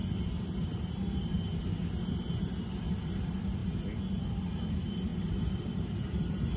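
Steady low rumble and hum of background machinery, unchanging throughout, with faint steady high tones above it.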